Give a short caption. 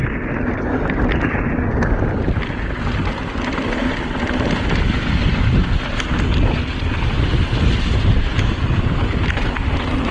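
Wind buffeting an action camera's microphone and tyres rumbling over a dirt trail as a mountain bike descends at speed, with repeated rattles and knocks from the bike over bumps.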